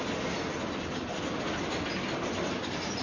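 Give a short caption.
Loaded freight cars, covered hoppers and tank cars, rolling past close by on steel wheels, with a steady rumble and the wheels clacking over the rail joints.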